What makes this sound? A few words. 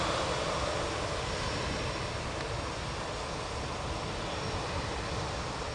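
jet engine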